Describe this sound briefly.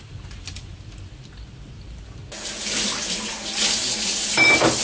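Kitchen tap running into a sink.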